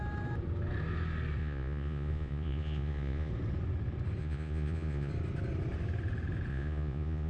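A large pack of KTM motorcycles running together as the group rolls off at low speed, a loud continuous engine rumble.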